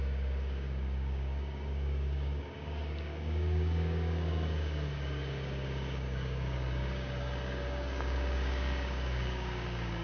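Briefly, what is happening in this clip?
Liebherr L508 Compact wheel loader's diesel engine running, its pitch rising and falling as the machine moves and works.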